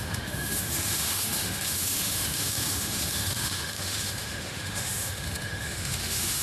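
Paper food wrapper and clear plastic gloves crinkling in short, scattered crackles as food is unwrapped and handled, over the steady low hum of the car.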